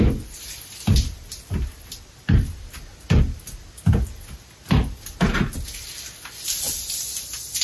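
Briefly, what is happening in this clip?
Grout float pressed and knocked against a sheet of glass mosaic tiles on a wall, bedding them into the thinset.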